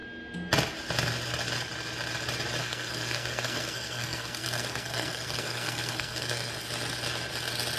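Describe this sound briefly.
Electric arc welding on sheet steel: two brief strikes of the arc.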